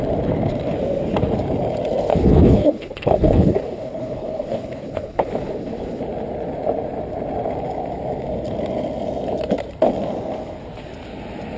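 Freebord's wheels rolling steadily over asphalt and concrete with a continuous rumble. About two and three seconds in there are two loud low thumps, and a few sharp clicks come later.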